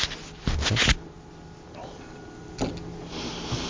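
Clothing rustling and scraping in two short bursts in the first second, as a hand rubs at a sweater collar, then a softer rustle near the end, over a faint steady hum.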